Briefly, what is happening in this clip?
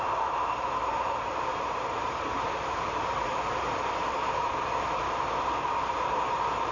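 Metro train running at speed, heard from inside the carriage: a steady rolling noise with a constant mid-pitched whine.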